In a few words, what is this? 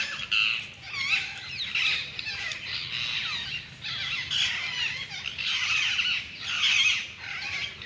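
birds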